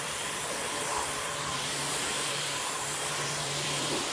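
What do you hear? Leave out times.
Starq AWP 2.8 electric pressure washer running at full pressure, its motor humming steadily under the hiss of the water jet rinsing foam off a car's bodywork.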